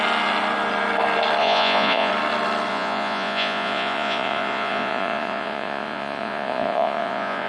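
Powered parachute's engine and propeller running at a distance, a steady hum of constant pitch that slowly fades as the craft flies away.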